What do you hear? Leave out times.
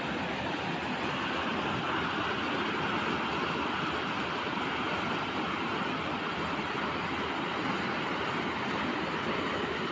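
Muddy floodwater rushing in spate through a city storm-water channel after heavy rain: a steady, loud, continuous rush of turbulent water.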